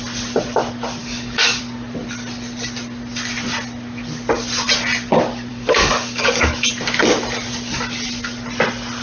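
A mother cat and her kitten playing on a laminate floor and a cardboard scratcher: a scatter of soft thumps, scuffs and scrapes from their paws and bodies, over a faint steady electrical hum.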